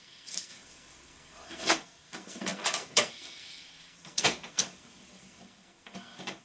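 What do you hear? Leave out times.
Irregular plastic clicks and knocks from an HP all-in-one inkjet printer as its cartridge access door is opened and the ink cartridges in the carriage are handled.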